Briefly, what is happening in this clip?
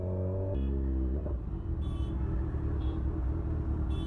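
Kawasaki Z1000's inline-four engine under way.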